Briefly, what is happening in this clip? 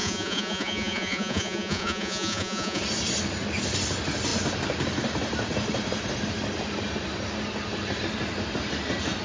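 Loaded coal gondola cars of a freight train rolling past close by. Steel wheels run steadily on the rails, clicking over rail joints, with thin high wheel squeal coming and going.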